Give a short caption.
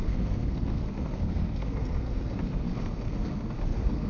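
Wind buffeting the microphone of a camera mounted on a moving bike: a steady low rumble that flutters unevenly.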